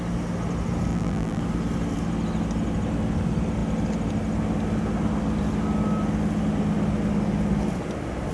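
Loaded logging truck's diesel engine pulling steadily as it approaches. The engine note steps slightly higher about two and a half seconds in and drops away shortly before the end.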